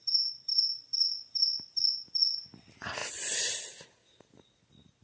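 A cricket chirping in a steady high-pitched rhythm, about three chirps a second; this is the insistent 'cri-cri' that has been called unbearable. The chirping stops a little after two and a half seconds in and is followed by a burst of noise lasting about a second.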